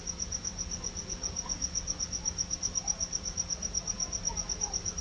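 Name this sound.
trill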